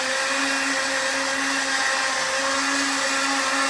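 A steady whir from a running electric motor, with a constant hum and no change in speed.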